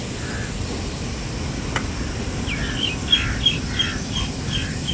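A bird calling outdoors: a series of short high chirps, about three a second, begins about halfway through over a steady low background rumble.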